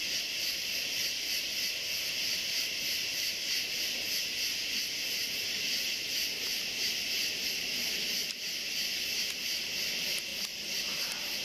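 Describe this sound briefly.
Distant aircraft engine droning steadily, under a louder, constant high-pitched pulsing hiss.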